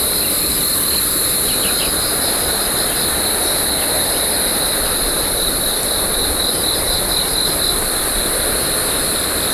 Shilin District, Taipei - early in the morning
Early in the morning, River bank, Sony PCM D50 + Soundman OKM II
23 June, ~06:00